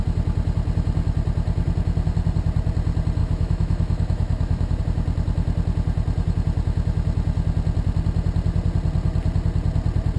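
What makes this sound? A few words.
motorcycle engine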